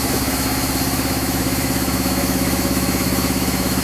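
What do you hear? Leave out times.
Sawmill band saw running with a steady low mechanical hum while mahogany planks and a log are fed through its blade.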